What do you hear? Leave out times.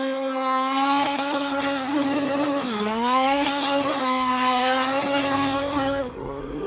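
Streetbike engine revving hard through a burnout, the rear tyre spinning and squealing on the asphalt.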